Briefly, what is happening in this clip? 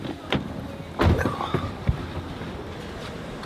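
Car doors and handling knocks as people climb out of a vehicle: a few sharp thumps.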